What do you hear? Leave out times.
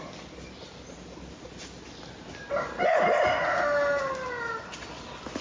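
A dog barking and crying.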